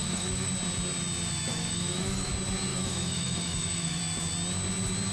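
Tricopter's three electric motors and propellers running steadily close to the onboard camera, with a high whine that rises and falls gently as the throttle shifts and a constant higher tone above it.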